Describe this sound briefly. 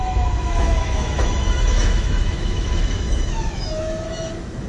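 An R143 New York City subway train runs by and pulls away. Its wheels make a loud rumble, and the electric motor whine falls in pitch.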